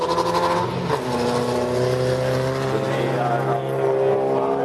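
Folkrace car engine running hard at high revs on a gravel track. The pitch dips about a second in and then climbs slowly.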